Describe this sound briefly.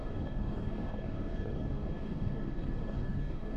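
Airbus H125 helicopter running in flight, a steady dense rotor and engine noise.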